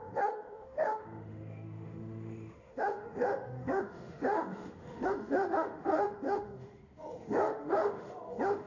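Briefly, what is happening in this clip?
Pakistani bully kutta dog barking repeatedly, in bursts of several quick, loud barks separated by short pauses.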